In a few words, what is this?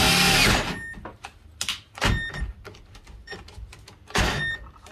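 cordless drill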